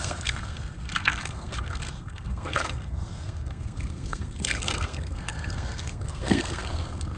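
Shallow seawater sloshing among shoreline rocks over a steady low rumble, with a few sharper splashy scuffs about every second and a half as feet step across wet, barnacle-covered rocks.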